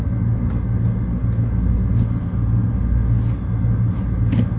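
Steady low hum, with a couple of small sharp clicks about four and a half seconds in as a wire is pulled off its terminal.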